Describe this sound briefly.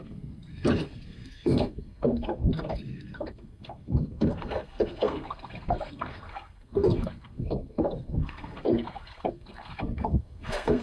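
Water slapping and knocking against the hull of a small metal boat, a quick irregular run of knocks and splashes.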